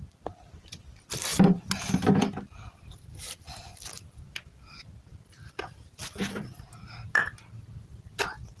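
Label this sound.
plastic bag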